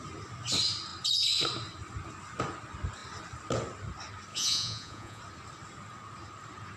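A baby's hand slapping a plastic high-chair tray twice, about a second apart, with several short high chirps or squeaks in between, the loudest about one and a half seconds in.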